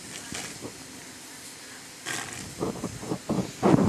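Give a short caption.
Steady hiss of a glassblowing hot shop.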